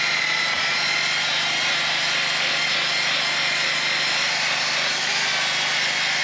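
Electric power sander running steadily on the wooden hull, a continuous rasping noise over a steady motor hum, sanding the hull back as prep for paint.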